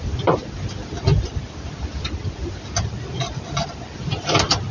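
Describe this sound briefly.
Light clicks and taps from handling an M12b 2.6 cc four-stroke model gas engine.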